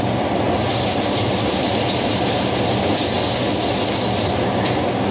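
Chicken skewers sizzling on a tabletop grill over a steady background running noise. The hissing sizzle grows louder about a second in and drops back near the end.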